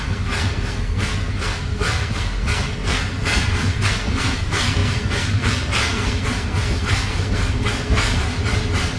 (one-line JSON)
{"title": "Grodzisk Wlkp, Kolejowa, Grodzisk Wielkopolski, Polska - Ol49-59 steam train.", "date": "2019-12-29 17:30:00", "description": "Ol49-59 steam train from Grodzisk Wielkopolski to Wolsztyn leaving the platform.", "latitude": "52.23", "longitude": "16.36", "altitude": "86", "timezone": "Europe/Warsaw"}